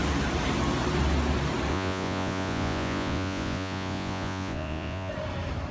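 Street traffic: a steady rumble of engines and the hiss of tyres on wet road. The hiss drops away about four and a half seconds in.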